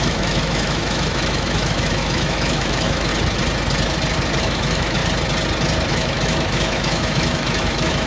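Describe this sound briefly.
John Deere 935 combine harvester's engine starting from cold.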